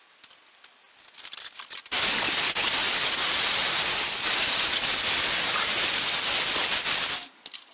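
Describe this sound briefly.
Angle grinder cutting through the sheet steel of a Rover SD1's rear sill and wheel arch.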